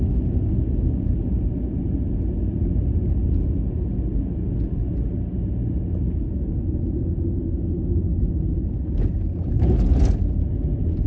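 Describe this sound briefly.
Inside the cabin of a 1998 Volkswagen Passat with a 1.9 TDI four-cylinder turbodiesel: a steady low rumble of the engine and tyres on the road while driving.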